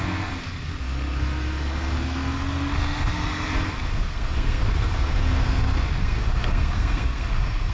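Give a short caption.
Kawasaki W800's air-cooled parallel-twin engine pulling away from a standstill.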